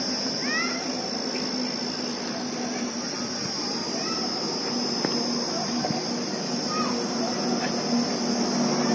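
Steady high-pitched insect chorus, with a few faint short chirps over it.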